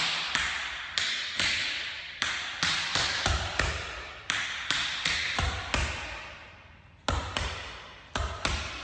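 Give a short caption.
Tap shoes' metal taps striking a hard studio floor in quick rhythmic runs of steps, shuffles and stamps, each click trailing a ringing room echo.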